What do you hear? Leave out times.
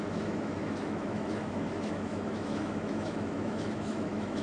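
Steady machine hum with a few fixed low tones, unchanging throughout. Over it, faint scratches and taps of a felt-tip marker on paper as small circles are drawn.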